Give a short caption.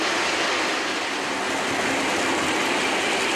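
O-gauge model trains running on three-rail track.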